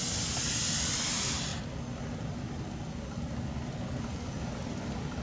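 A burst of hiss lasting about two seconds, cutting off sharply, over a steady low hum.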